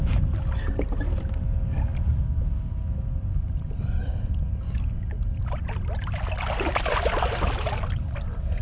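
Water and wind rumbling low against the side of a fishing boat, with a few light knocks early on. Then water splashes and gurgles for a couple of seconds about six seconds in.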